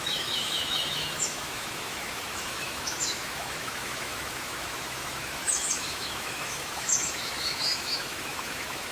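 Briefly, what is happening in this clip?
Forest ambience.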